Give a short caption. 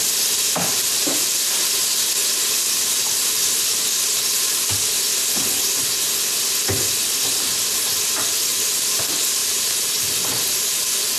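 Cooked ground beef sizzling steadily in the stainless steel inner pot of an electric pressure cooker, with a few sharp clicks scattered through.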